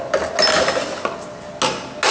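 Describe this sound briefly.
Hammer tapping a seal installation tool to drive a new front crankshaft seal into a Cummins 6BT timing cover: a run of sharp metal taps.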